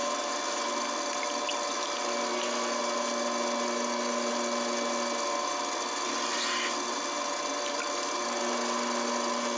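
Electric potter's wheel running with a steady motor whine, a lower hum coming and going, while wet clay is centered on the spinning wheel head under both hands with a soft wet rubbing.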